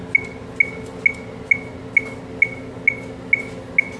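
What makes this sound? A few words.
metronome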